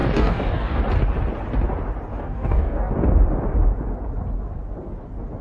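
A loud thunderclap that breaks suddenly and rolls on as a deep rumble, its higher tones dying away over the following seconds.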